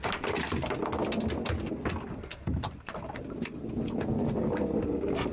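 A freshly caught ling thrashing against a boat's deck as it is unhooked: a run of irregular sharp slaps and knocks.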